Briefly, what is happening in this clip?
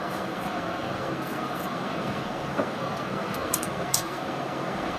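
Steady mechanical rumble of plant machinery around a condenser tube sheet.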